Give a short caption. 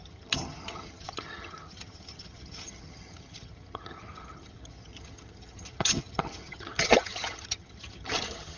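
Fishing tackle being handled in an inflatable boat: scattered small clicks and rattles.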